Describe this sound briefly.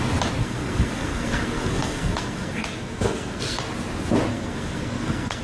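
Steady hiss of room ambience with scattered small sharp clicks and taps at irregular intervals.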